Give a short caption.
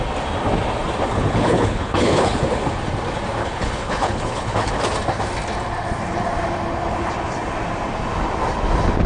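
Wheels of an Indian Railways sleeper-class coach rolling over the track, heard from the coach side. The running noise is steady and clickety-clack.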